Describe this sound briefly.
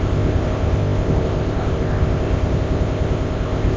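Steady interior rumble and hum of a Kawasaki R211 subway car, with a faint steady whine over it.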